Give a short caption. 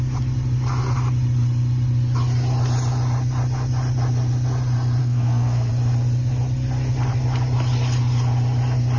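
Fujihama 1200 W wet/dry vacuum cleaner running with a steady low hum, its hose nozzle sucking and scraping over car floor carpet, with irregular crackles and rattles as dirt is drawn up.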